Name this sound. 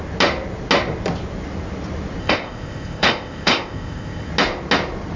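clicks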